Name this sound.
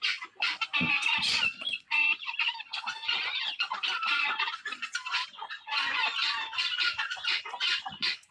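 poultry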